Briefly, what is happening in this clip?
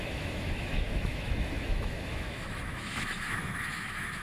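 Storm wind buffeting the microphone over heavy surf breaking on rocks, a continuous rough rushing.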